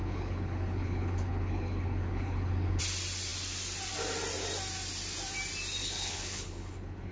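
NJ Transit commuter train moving slowly along the platform, with a steady low drone. About three seconds in, a loud hiss of air venting from the train's air brakes starts abruptly and cuts off nearly four seconds later, with a few faint squeals under it.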